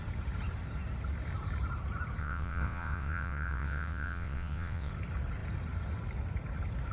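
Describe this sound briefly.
Outdoor background noise: a steady low rumble.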